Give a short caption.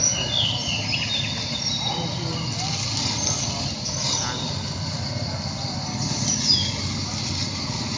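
Outdoor forest ambience: scattered short, high chirps of small birds over a steady low background noise.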